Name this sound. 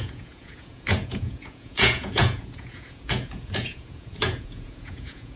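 safe lock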